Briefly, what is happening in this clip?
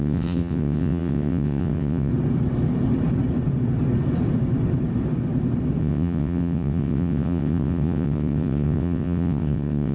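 Steady cabin drone inside an Airbus A330-900neo airliner in flight: engine and airflow noise, deep and even throughout.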